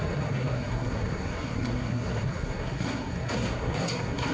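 Restaurant room noise: a steady low rumble and hum, with a few short clicks and clatters in the last second and a half.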